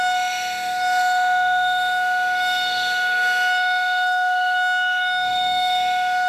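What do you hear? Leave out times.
Pole-mounted outdoor tornado warning siren sounding a loud, steady tone during a test, holding one pitch without wailing while its loudness slowly swells and fades.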